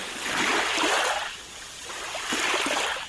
Patmos, Vagia, Griechenland - Leichte Wellen, Nacht
10 October 2004, 21:36